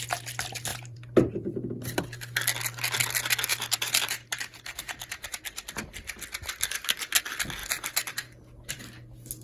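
Fast fingernail tapping and scratching on small handheld objects: a green can, then a small red-and-white box, making many quick crisp clicks and scrapes a second. There is one sharp, louder click just before one and a half seconds in.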